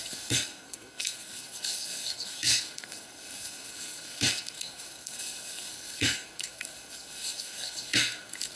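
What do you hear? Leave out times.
Axe chopping into the trunk of a standing tree.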